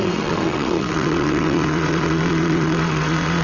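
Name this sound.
electric motor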